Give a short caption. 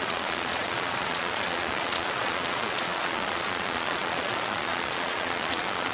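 Steady heavy rain falling on a metal roof: an even hiss of drops with scattered sharper ticks and a thin steady high tone beneath.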